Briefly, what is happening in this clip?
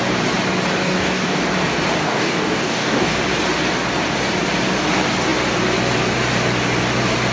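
AEO-10A screw air compressor running under test: a steady mechanical hum under an even rush of air that holds unchanged throughout.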